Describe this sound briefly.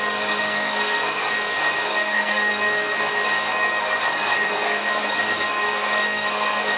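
Steady whir of a large drum fan running.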